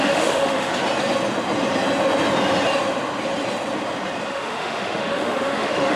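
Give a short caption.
CSX freight train's cars rolling past at speed.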